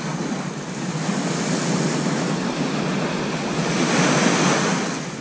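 Surf washing on a sandy beach, with wind on the microphone. The noise swells about one and a half seconds in and again, louder, around three and a half to four and a half seconds in.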